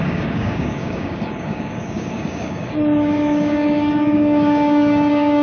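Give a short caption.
WAP-4 electric locomotive horn.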